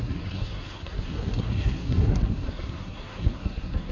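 Wind buffeting the microphone: a loud, uneven low rumble that swells a little past the middle.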